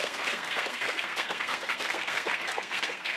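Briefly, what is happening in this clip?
Audience applauding: many hands clapping together in a steady, dense round of applause.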